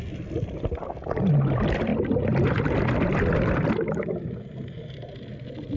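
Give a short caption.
A scuba diver breathing through a regulator underwater, heard through the camera housing.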